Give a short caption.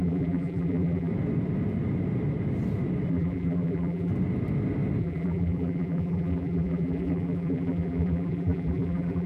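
Steady in-flight cabin noise of a Boeing 737-800 heard from a window seat over the wing: the low drone of its CFM56-7B turbofan engines and the airflow, with a faint steady whine mixed in.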